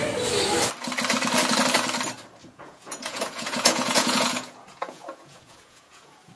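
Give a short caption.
Domestic sewing machine stitching in four short runs of rapid, even needle strokes, with pauses between them: short seams tacking the strap ends into the bag's corners.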